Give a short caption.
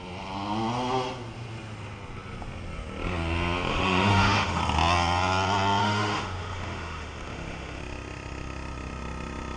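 Small two-stroke gas engine of a 1/5-scale RC monster truck revving up and down as it drives.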